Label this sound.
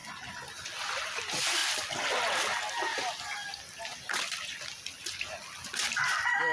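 rooster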